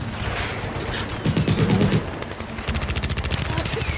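Rapid automatic gunfire, starting about one and a half seconds in and running on, with a brief break partway through and a heavy rumble under the first stretch.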